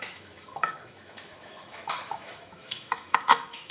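Kitchen knife chopping garlic on a wooden cutting board: irregular sharp knocks of the blade against the board, with a quick cluster of louder strikes near the end.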